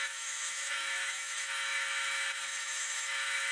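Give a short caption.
Belt sander running with a steady whine while a metal hook is pressed against the abrasive belt, adding a grinding hiss that shifts in strength as the part is worked.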